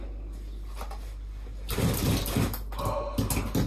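Thick gunge poured over a man's head, starting about two seconds in: a run of wet splats and slaps as it lands on him and drops onto the tiles.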